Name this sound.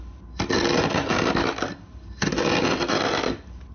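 kinetic sand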